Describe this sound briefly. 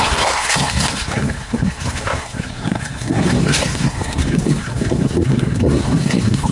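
Water trickling and dripping as a woven bamboo fish trap is handled and lifted out of shallow water, with irregular knocks and scrapes from the trap. It starts a moment in.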